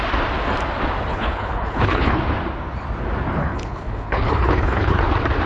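A large fireworks display launched from a skyscraper, with dense continuous crackling and banging. It swells about one and a half seconds in, eases off briefly, then grows louder and heavier again from about four seconds in.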